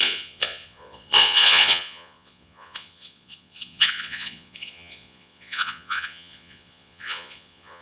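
Raw egg cracked against the edge of a metal spoon over a bowl: a few sharp taps, then a loud crackle of shell breaking about a second in, followed by softer clicks and rustles as the shell is pulled apart and the spoon is set down.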